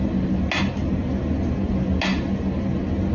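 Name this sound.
metronome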